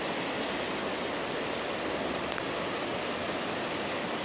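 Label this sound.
wind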